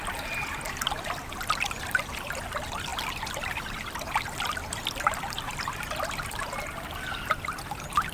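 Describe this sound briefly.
Shallow creek trickling over rocks and fallen branches: a faint, steady babble of many tiny splashes.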